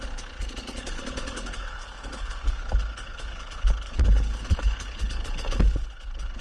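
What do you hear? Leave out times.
Enduro motorcycle engine revving up and down in bursts while climbing a rocky gully, with several sharp knocks as the bike strikes rocks and a heavy low rumble on the on-board microphone.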